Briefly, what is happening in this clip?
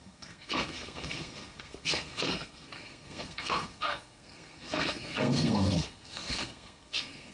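Small dog burrowing under a bedsheet: the sheet rustles and the paws scratch in short sharp bursts.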